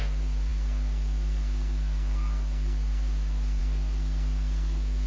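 Steady low electrical mains hum, with a faint brief tick just after the start.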